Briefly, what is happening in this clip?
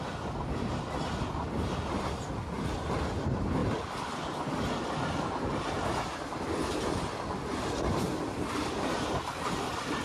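Pakistan Railways diesel-electric locomotive approaching with its engine growing louder.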